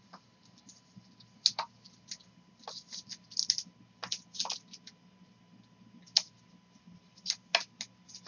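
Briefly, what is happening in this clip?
Trading cards in plastic sleeves and rigid toploaders being handled and sorted by hand: irregular light clicks and taps of plastic on plastic with scratchy rustles. A steady low hum runs underneath.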